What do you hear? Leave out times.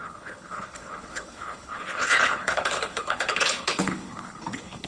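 Homemade Rube Goldberg machine running. First come a string of separate knocks and clacks as pieces drop and strike.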